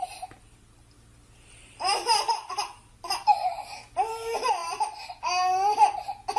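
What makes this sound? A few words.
baby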